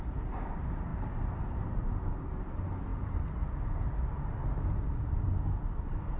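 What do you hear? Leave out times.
Steady low rumble of wind and road noise from a vehicle moving at speed, picked up by an on-board camera.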